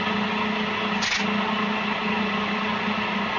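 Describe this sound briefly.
A steady low hum, with three short scratchy sounds.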